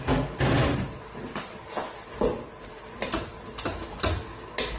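A loud knock about half a second in, then a wooden spoon knocking against the stainless steel inner pot of an Instant Pot as chopped vegetables are stirred, roughly two knocks a second.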